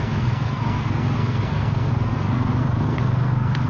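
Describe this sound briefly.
Steady low rumble of road traffic.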